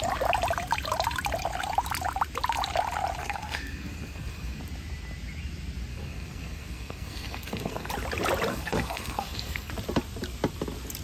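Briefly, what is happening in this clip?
Blue dip net being swept and jabbed through shallow stream water under bankside brush.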